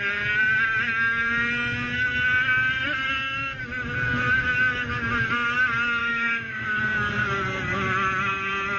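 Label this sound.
kart engine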